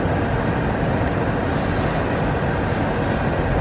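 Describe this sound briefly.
Keys jangling and scattered clicks and knocks from handling things inside a car.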